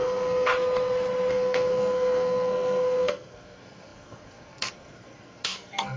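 Desktop printer running with a steady electric whir that cuts off suddenly about three seconds in. Several sharp clicks of the mechanism come before and after it stops.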